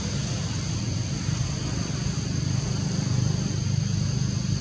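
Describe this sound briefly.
Steady chorus of insects in the forest canopy, two unbroken high-pitched tones over a low background rumble.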